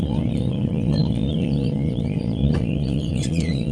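A dense chorus of many high chirping calls overlapping continuously, like a flock of birds, over a steady low hum.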